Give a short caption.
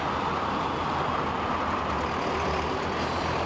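International 4900 truck's diesel engine running as the truck drives slowly across a dirt yard.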